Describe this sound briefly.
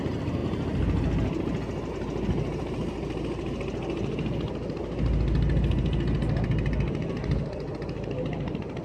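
Steady noise of a boat under way on the river.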